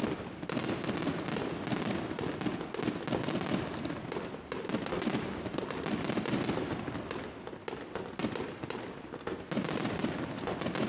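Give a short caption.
Aerial fireworks display: a dense, continuous barrage of shells bursting in rapid overlapping bangs and crackles.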